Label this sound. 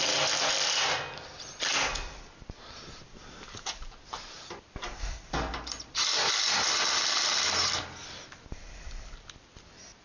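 impact driver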